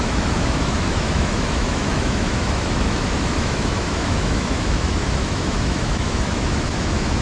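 Waterfall rushing steadily: an even hiss of falling water, with no breaks or changes.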